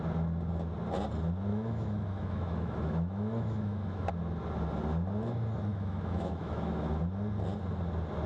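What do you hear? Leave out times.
Car engine idling, heard from inside the cabin.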